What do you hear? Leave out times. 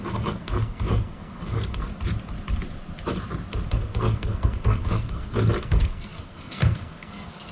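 Pen scratching across notebook paper while writing a line of handwriting.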